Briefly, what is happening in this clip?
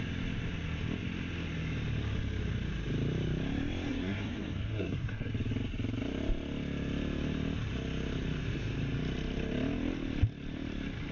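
KTM enduro motorcycle with an FMF exhaust riding off-road, the engine note rising and falling with the throttle and dropping briefly a few times as the rider comes off the gas.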